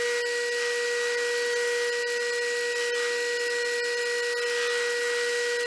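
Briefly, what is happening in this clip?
A few small clicks and knocks of metal parts being handled.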